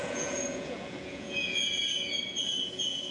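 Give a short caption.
Yellow JR West electric train of the B18 formation running past close by on the platform track: steady running noise with wheels clicking over rail joints and a high wheel squeal.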